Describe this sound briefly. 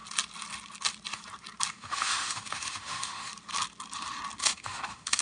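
Scissors cutting through plastic bubble wrap: an uneven string of sharp snips and crackles amid the crinkling of the plastic film.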